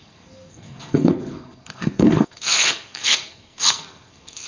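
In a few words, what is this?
storage tub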